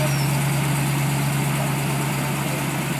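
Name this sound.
vehicle engine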